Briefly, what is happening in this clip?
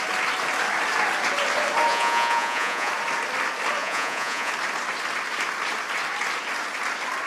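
Steady applause from an audience, with a few faint voices heard through it.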